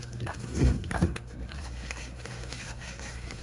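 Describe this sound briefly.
A cat licking and lapping a wet treat paste from a saucer: a steady run of small, quick, wet clicks.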